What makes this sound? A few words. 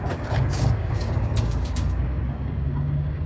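copper pipe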